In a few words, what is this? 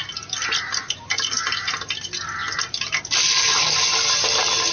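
frying onions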